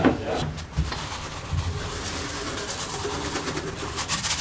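Steady low hiss from vermicelli cooking in an electric pan, with a short spray of salt grains pattering into it near the end.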